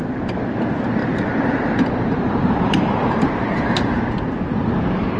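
Steady outdoor rushing noise, with a handful of light clicks and taps as a refrigeration gauge manifold and its hoses are handled in a plastic bucket.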